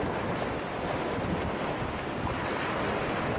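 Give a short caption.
Small waves breaking and washing up on a sandy beach, with wind buffeting the microphone.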